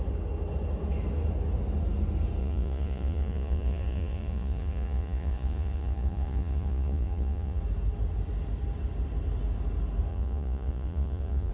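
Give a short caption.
Norfolk Southern diesel freight locomotives running past.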